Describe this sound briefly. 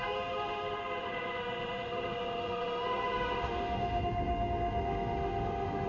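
Many vehicle horns held down together in one long, steady chord of several pitches, sounded across the city as a three-minute mourning signal.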